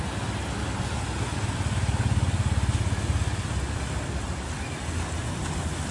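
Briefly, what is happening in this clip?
City street traffic on a wet road: cars and motorbikes passing, their tyres hissing on the wet asphalt.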